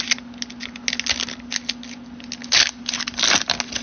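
Crinkly baseball-card pack wrapper being torn open by hand. It makes a run of sharp crackles, with louder rips about three seconds in and at the end.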